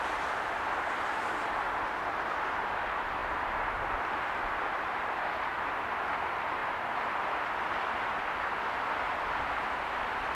Bossen Park - MSP 12L Arrivals
Arriving aircraft landing on runway 12L at Minneapolis/St Paul International Airport recorded from the parking lot at Bossen Park
Hennepin County, Minnesota, United States